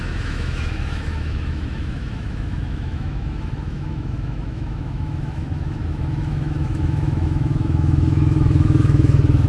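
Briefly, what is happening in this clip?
Road traffic running along a highway: engine rumble and tyre noise from passing vehicles, motorcycles among them.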